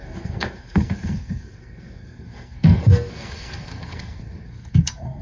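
Handling noise as a nut is started by hand on a toilet tank bolt with a small plastic tool: scattered light clicks and knocks, with two sharper knocks about two and a half seconds in and another near the end.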